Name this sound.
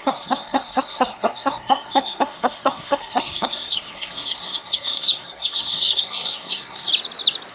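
chicken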